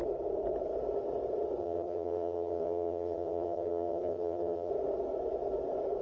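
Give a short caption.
Steady, muffled rolling noise of a road bicycle climbing slowly, as picked up by a camera mounted on the handlebar.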